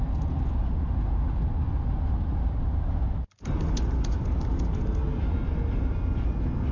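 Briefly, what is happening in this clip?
Volkswagen Kombi driving at highway speed, heard from inside the cabin: a steady low engine and road-noise drone with small rattles and clicks from the van's interior.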